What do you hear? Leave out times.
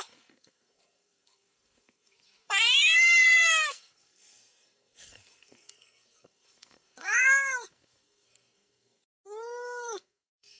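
Domestic cat meowing.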